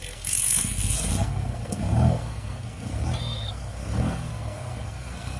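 Caterpillar 120K2 motor grader's diesel engine running as the machine drives forward with its blade cutting through soil, growing louder as it comes closer about half a second in, with some rattling.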